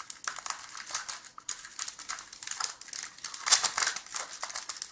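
Foil wrapper of a Pokémon card booster pack crinkling and crackling irregularly as it is handled and opened.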